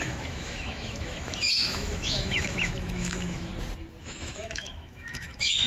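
Ducklings peeping: a few short, high chirps scattered through, the loudest about two seconds in and again near the end.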